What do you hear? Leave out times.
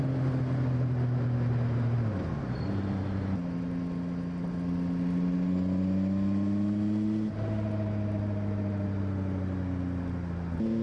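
Yamaha Tracer 9's 890 cc CP3 inline-triple engine under way.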